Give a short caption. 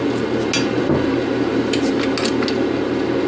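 Light clicks and taps of kitchen handling at a steel skillet, a silicone spatula in the pan and a glass oil bottle's cap being worked, coming in small clusters over a steady low hum.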